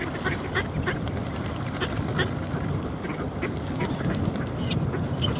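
Mallards quacking on open water: many short calls over a steady hiss, with a few thin, high calls among them.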